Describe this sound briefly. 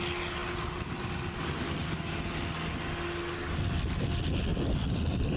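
A few faint clicks.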